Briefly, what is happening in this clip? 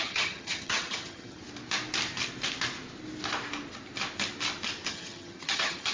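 A deck of tarot cards being shuffled by hand: quick runs of crisp card clicks and flicks, coming in several spells with short pauses between them.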